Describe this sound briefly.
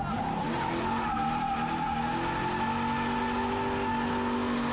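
LS V8 in a BMW E30, heard from inside the cabin, revving up and down repeatedly through drift transitions, with the tyres squealing almost without a break.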